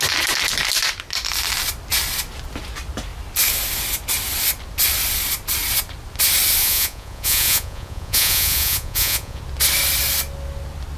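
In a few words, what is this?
spray can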